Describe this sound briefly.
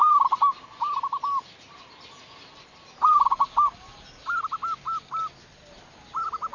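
Zebra dove (perkutut) singing.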